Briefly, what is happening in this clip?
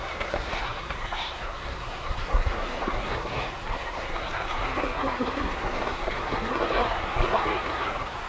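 Water trickling and lapping gently against a boat's hull on an almost windless sea: a soft, steady wash with small splashes.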